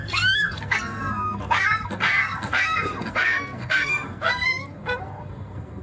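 Puppy yelping and whimpering: a rapid run of high-pitched yips, two or three a second, that stops about four and a half seconds in.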